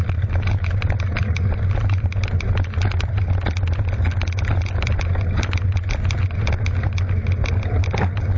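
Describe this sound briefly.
Mountain bike rolling fast over a dry dirt singletrack, heard from a GoPro on the bike. There is a steady low rumble throughout, with constant rapid clatter and ticking from the bike and tyres over the rough ground.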